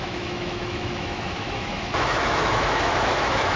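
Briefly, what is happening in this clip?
Heavy track-renewal train at work laying new track: the steady, loud running of its diesel engines and machinery.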